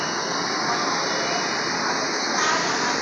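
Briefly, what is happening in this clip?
Steady engine and machinery drone on a ferry's enclosed vehicle deck, loud and unbroken.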